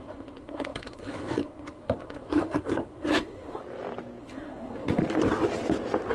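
Scissors slicing through packing tape on a cardboard box, then the cardboard flaps being pulled and folded open with scrapes and sharp rustles. It gets busier about four and a half seconds in, with the loudest snap near the end.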